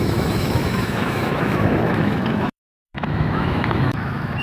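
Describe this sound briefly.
Indistinct background voices of a crowd over steady outdoor noise.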